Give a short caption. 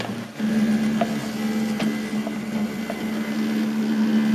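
0 gauge model steam locomotive's electric motor and gearbox running as it moves along the track.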